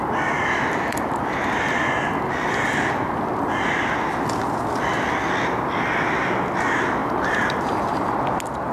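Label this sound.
bird calls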